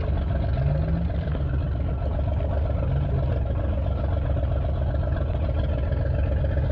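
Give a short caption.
Military armoured car engine running steadily while driving, a continuous low rumble.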